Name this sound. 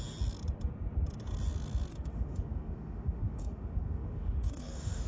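fishing reel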